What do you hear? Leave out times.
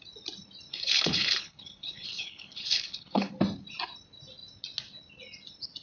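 Wet squelching, slapping and sloshing of hands kneading and pulling apart soaked red dirt in a basin of thick muddy water, in irregular short bursts with one sharp wet click.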